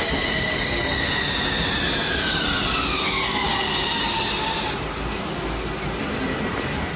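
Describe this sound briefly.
Fukui Railway F1000 low-floor tram pulling in and braking to a stop.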